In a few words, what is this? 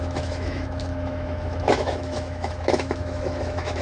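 plastic wrapper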